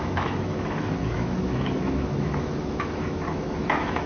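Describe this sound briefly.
Folded paper origami units being pressed and tucked into one another by hand: scattered short paper clicks and crinkles.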